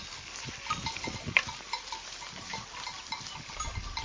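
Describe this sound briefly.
A flock of grazing sheep and goats with small scattered clicks.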